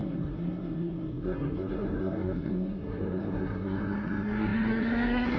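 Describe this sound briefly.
Sport motorcycle engine under acceleration.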